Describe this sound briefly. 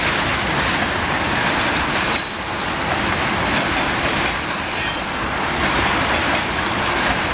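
Freight train cars rolling past on the rails: a steady rumble and rattle of steel wheels on track.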